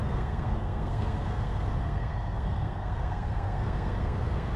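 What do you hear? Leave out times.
Steady, loud rumble of a motorcycle ride on a road: engine and road and wind noise.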